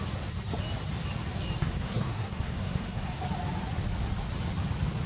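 Three short, high, upward-sliding chirps from a small bird, about a second in, at two seconds and near four and a half seconds, over a steady low rumble and a faint high whine that breaks off at intervals.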